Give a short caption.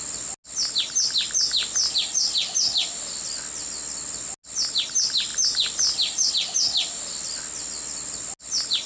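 Recorded birdsong.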